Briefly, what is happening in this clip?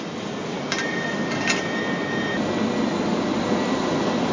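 Steady rattling run of a wire-mesh furnace conveyor belt and factory machinery, with occasional sharp metal clinks as aluminium condensers are set down on the belt.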